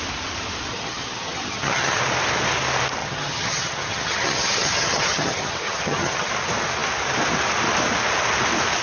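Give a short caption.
Handheld power tool grinding and planing hardened glue squeeze-out off a laminated wooden keel: a continuous harsh hiss.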